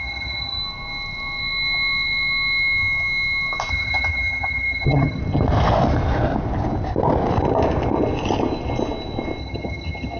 Seaplane Hangar Tallinn, Raviv installation tests
and testing a special sound installation in the hangar
Tallinn, Estonia, 27 May 2010